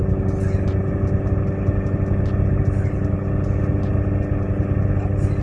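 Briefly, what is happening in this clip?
Steady engine hum and road noise heard from inside a car's cabin while driving.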